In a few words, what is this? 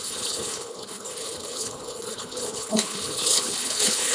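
rooster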